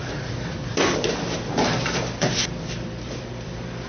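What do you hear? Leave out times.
Bo staff form worked on training mats: a handful of quick thumps and swishes from the staff and bare feet.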